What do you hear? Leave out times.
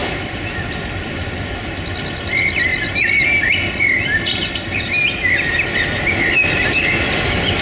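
Songbirds chirping and calling in scattered short notes.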